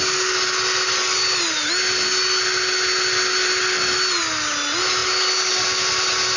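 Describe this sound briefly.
DeWalt cordless drill spinning a wire wheel brush against a battery cable terminal to scrub off corrosion: a steady motor whine over scratchy bristle noise.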